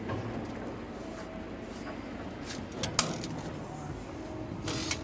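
Metal engine-compartment access door of a Komatsu PC1250 excavator being unlatched and opened: a sharp latch click at the start, another click a few seconds later, and a short rushing scrape near the end.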